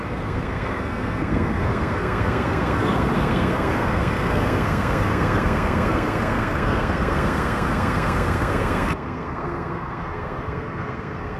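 Jet engines of an Airbus A320 on its landing rollout: a loud steady roar with a faint high whine, swelling about one and a half seconds in. It drops abruptly to a quieter steady rumble near the end.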